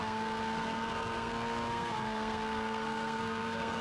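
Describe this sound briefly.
Onboard sound of a 600 cc superstock racing motorcycle's engine at race pace: revs fall as the bike slows for a corner.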